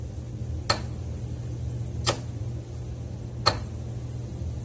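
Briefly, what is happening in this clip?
Opened 5 V electromechanical relay clicking as its coil is switched on and off, the armature snapping the spring-loaded contacts between the normally closed and normally open plates.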